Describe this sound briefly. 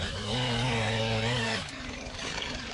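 Chainsaw cutting through scrub and saplings, revving up to full throttle in repeated bursts and dropping back to idle between cuts.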